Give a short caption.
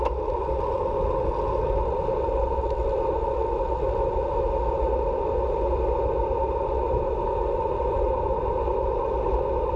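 Steady wind and road rumble picked up by a camera riding on a moving bicycle, with a deep rumble under a constant hum and a few faint clicks.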